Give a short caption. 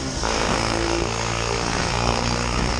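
2013 KTM Duke 125's single-cylinder four-stroke engine pulling a moving motorcycle through the gears. Its pitch rises between several short breaks at the gear changes.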